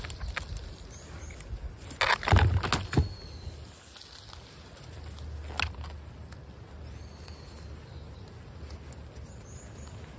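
Close-up handling of a rain-poncho shelter and its guy cord: sharp rustles and knocks as the cord is tied off on a wooden stake, loudest about two and a half seconds in. After that come softer, sparser rustles as the poncho's edge is pulled and adjusted.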